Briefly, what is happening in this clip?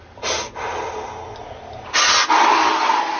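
A boy's sharp, noisy breaths in pain as antibiotic ointment is rubbed into his raw, freshly scalped patch of scalp.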